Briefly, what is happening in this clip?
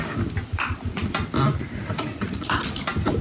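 Hands handling a plastic-cased battery pack and pressing a sticker onto it: irregular light clicks and taps of fingers on the plastic, with soft rubbing.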